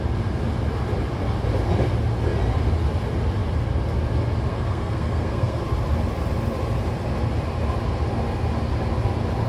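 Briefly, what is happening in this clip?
Hankyu commuter train running along the line, heard from inside the passenger car: a steady low rumble with a faint steady hum above it.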